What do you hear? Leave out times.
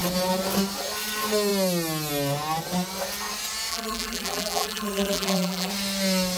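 Oscillating multi-tool with a flexible scraper blade running steadily while stripping rubber sound-deadening coating from a car floor.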